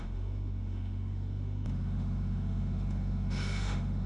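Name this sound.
car engine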